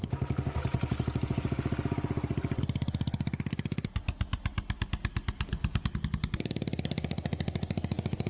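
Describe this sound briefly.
Modified Royal Enfield Bullet single-cylinder motorcycle engine running at low revs while the bike climbs a rough, rocky dirt track. The sound shifts abruptly several times, with stretches of separate, evenly spaced exhaust thumps.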